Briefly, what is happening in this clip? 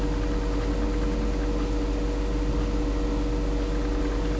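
Steady room tone with a constant low electrical hum and a few faint steady higher tones, unchanging throughout.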